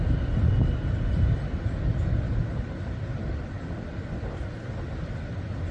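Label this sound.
ship ambience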